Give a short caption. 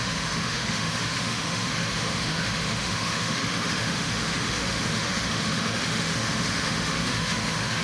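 Combine harvesters running while harvesting: a steady engine and threshing-machinery drone.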